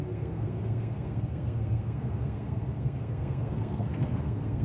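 MTR M-train electric metro train running along the station platform: a steady, loud low rumble of wheels and traction equipment.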